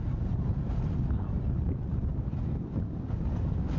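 Gusty wind buffeting the microphone over the low rumble of a Victorian Snaefell Mountain Railway electric tramcar running along the track, with a brief swish near the end as an overhead line pole passes close.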